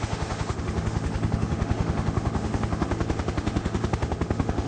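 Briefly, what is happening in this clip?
Helicopter in flight.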